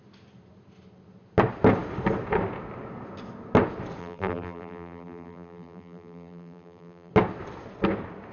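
Distant artillery fire: a run of sharp booms starting about a second in, each trailing off in a long rolling echo, with a last pair near the end.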